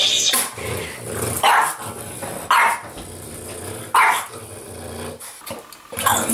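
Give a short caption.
Small dog barking in short, sharp barks several times, with growling between them, while play-fighting with a toy.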